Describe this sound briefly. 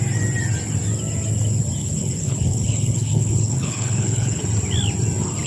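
Rural outdoor morning ambience: a steady high insect drone over a low steady rumble.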